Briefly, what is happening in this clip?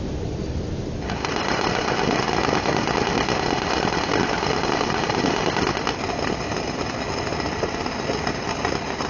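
Stainless steel pot of water boiling on a small camping stove.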